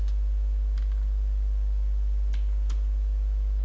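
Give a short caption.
Computer keyboard being typed on, keystrokes coming in short irregular clusters, over a steady low hum.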